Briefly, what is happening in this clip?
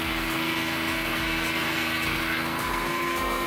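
Log-cutting machine with a large circular saw blade running, a steady whining hum whose pitch shifts slightly a few times.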